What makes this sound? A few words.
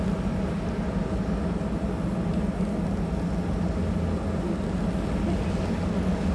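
yacht engine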